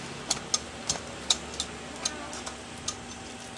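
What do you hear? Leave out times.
Metal tongs and spatula clacking against a large round oiled griddle as spring onion pancakes are worked and scrunched, over a steady sizzle.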